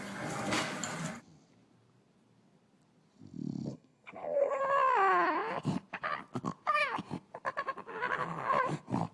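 Dog whining and grumbling in a run of drawn-out calls that slide up and down in pitch, starting about halfway through. Before it there is a brief stretch of noise and then a couple of seconds of near silence.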